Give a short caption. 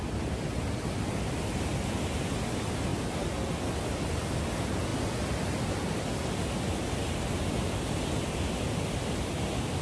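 Loud, steady rush of the Waikato River's white-water rapids at Huka Falls, an unbroken wash of water noise.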